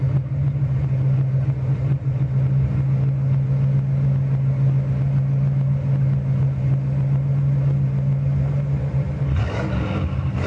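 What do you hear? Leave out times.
1978 Lincoln Continental Mark V's 460 cubic-inch V8 running through Thrush exhausts. It idles steadily just after starting.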